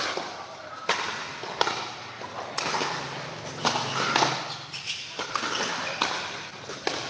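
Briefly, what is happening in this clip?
Pickleball rally: irregular sharp pops of paddles striking the hollow plastic ball, with ball bounces on the court, over background chatter.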